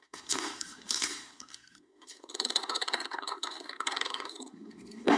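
Sharp wooden knocks, then a dense crackling rattle of splintering wood as the thin kerf-cut slices of waste are broken off a timber tenon cheek. A single heavy wooden thump comes near the end.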